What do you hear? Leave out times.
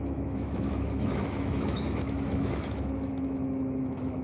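Interior noise of a NefAZ-5299 city bus on the move: steady engine running and road noise.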